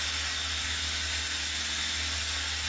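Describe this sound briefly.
Continuous hiss of a pressurized sprayer wand misting cleaning solution onto carpet, with a steady low hum underneath.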